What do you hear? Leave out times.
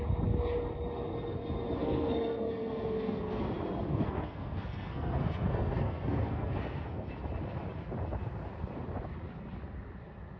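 Airplane taking off and passing by.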